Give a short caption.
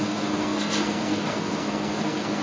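Demolition excavators running with a steady diesel-and-hydraulic drone while their grapple jaws crush and tear at a building, giving scattered sharp cracks and clatters of breaking debris.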